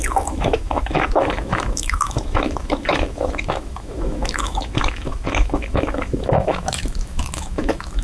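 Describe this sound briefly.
A person eating dessert up close to the microphone: bites and chewing, with many sharp, irregular crunching clicks and softer mouth sounds in between.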